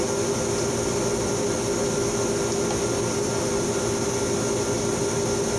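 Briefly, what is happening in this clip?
Steady machine hum of a PECVD system's vacuum pumping and support equipment running.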